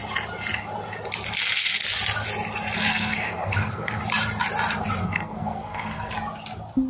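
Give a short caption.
Crisp, flaky layered pastry being crushed and crumbled by hand, crackling irregularly.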